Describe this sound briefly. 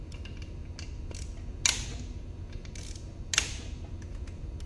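Hand tools clinking and knocking against a Toyota 2AR-FE engine block on an engine stand: scattered sharp metal clicks, a few ringing briefly, over a steady low shop hum.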